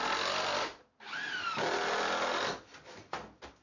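Cordless driver driving screws into a wood block: two short runs of the motor, the second winding up in pitch as it starts. A few sharp clicks follow near the end.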